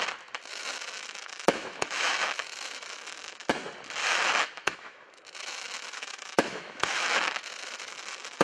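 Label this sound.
firework cake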